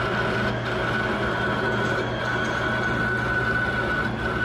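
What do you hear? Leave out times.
Metal lathe running with a grooving tool fed into the spinning workpiece, cutting a groove: a steady mechanical whine and hum.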